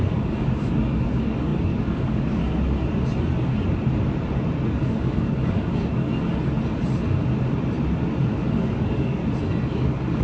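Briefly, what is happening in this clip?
Steady low rumble inside a car's cabin while the car idles at a red light.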